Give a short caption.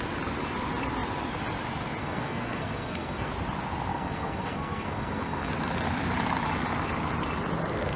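Steady city road traffic, with cars and vans driving past.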